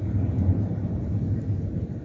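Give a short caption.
Rolling thunder from a nearby thunderstorm: a continuous low rumble that rises and falls without a break.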